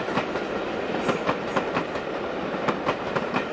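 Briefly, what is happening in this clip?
Diesel train passing close by.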